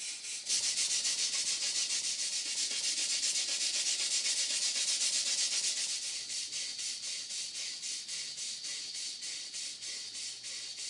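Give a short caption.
Small horizontal model steam engine running on live steam at low pressure, its exhaust giving a rapid, even, hissing beat.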